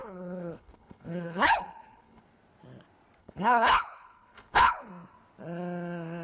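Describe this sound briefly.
Toy poodle giving a run of about six short, sharp barks, with drawn-out, pitched yowling sounds between them: the vocal 'talking' she has been trained to do on cue.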